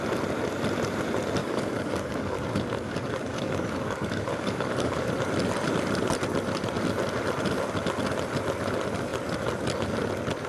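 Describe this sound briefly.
Lego 9V train motor running steadily, its wheels rattling along plastic 9V track, heard up close from a camera riding on the train.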